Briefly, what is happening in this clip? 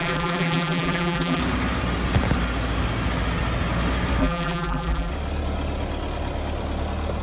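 Four-wheel-drive ute driving slowly up a rough dirt track: a steady low engine hum under the rumble of tyres and body, with a few sharp knocks and rattles.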